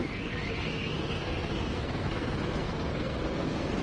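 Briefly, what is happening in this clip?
Sodi SR5 rental kart's 390cc single-cylinder four-stroke engine running hard through a lap, its pitch repeatedly climbing as it accelerates and dropping as it slows for corners.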